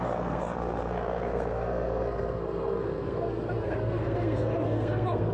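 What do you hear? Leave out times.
A helicopter's engine and rotor running steadily, with people's voices talking and calling over it.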